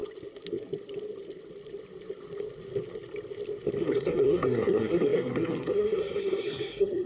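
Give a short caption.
A scuba diver breathing through a regulator underwater.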